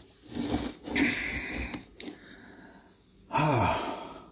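A man's sigh: a few soft breathy sounds, then about three and a half seconds in a louder, drawn-out exhale whose voiced pitch falls steadily.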